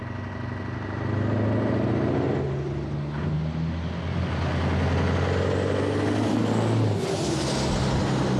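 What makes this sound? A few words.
truck engine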